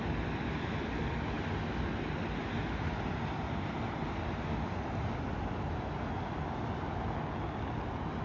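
A boat under way: its engine running steadily under a constant rushing noise of moving water and air.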